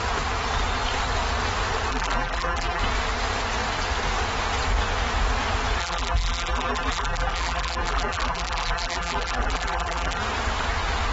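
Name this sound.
crushing beans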